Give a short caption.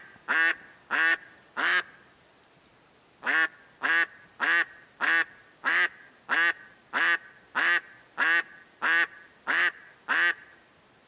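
A live hen decoy duck quacking loudly in two runs.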